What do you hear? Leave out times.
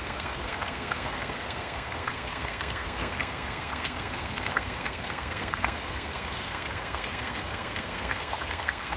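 Steady rain falling on garden foliage: an even hiss of rainfall dotted with the patter of individual drops, and now and then a single louder drip.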